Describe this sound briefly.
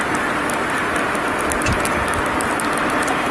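Distant 2TE116 diesel locomotive approaching, a faint steady drone of its engines, with scattered light sharp ticks over it.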